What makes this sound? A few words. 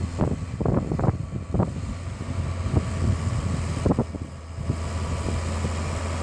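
tractor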